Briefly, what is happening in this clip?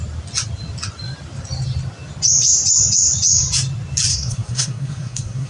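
Scissors cutting hair: scattered single snips.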